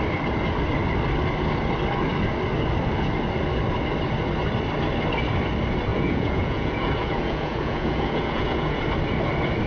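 Motorcycle engine running at a steady cruising speed, with wind and road noise and a thin high whine over it.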